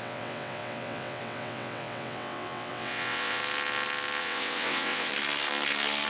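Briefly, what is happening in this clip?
Large DRSSTC (dual resonant solid state Tesla coil) running.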